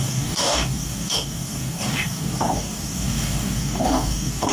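Metal utensil stirring meat in a steel wok, clinking against the pan a few times with two sharp clinks in the first second and a half and lighter ones later, over a faint sizzle.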